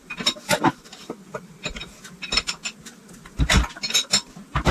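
Irregular light clicks and taps of hand tools and small metal parts being handled on an engine, with a few louder knocks about a second in and again near the end.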